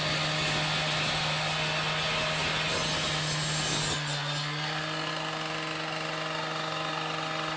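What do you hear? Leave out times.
Handheld rescue cut-off saw spinning up and running at a steady high pitch.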